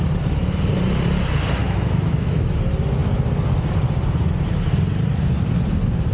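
Motorcycle riding in city traffic: a steady low engine and road rumble.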